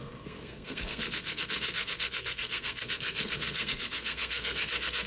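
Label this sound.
rubbing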